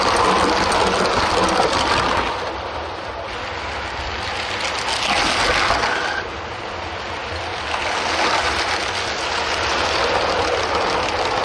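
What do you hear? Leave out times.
Motorised Lego trains running on plastic Lego track: the small electric motors and wheels make a whirring clatter that grows loud each time a train runs close by, several times over.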